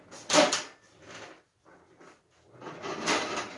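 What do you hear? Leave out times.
Metal clanks, knocks and rattles from a folding steel-tube lathe stand being swung open and locked, bringing a Craftsman Model 103 benchtop lathe level into working position.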